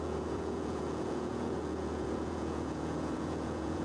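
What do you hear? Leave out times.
Cessna 172's piston engine and propeller at full power, heard from inside the cockpit: a loud, steady drone through the takeoff roll and climb-out.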